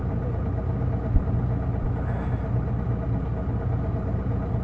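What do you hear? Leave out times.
Inside an Isuzu Erga city bus, its six-cylinder diesel engine running with a steady, unchanging hum.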